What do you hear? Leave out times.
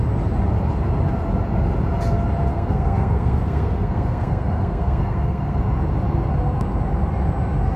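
SMRT C751B electric multiple unit heard from inside the carriage while running: a steady rumble of wheels on rail, with a faint tone that rises slowly in pitch.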